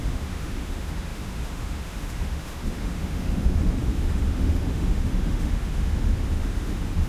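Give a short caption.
Steady rain falling.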